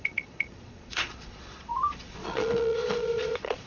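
Mobile phone dialing a call: three short high keypad beeps, a click, a brief rising three-note tone, then about a second of steady ringback tone as the call goes through.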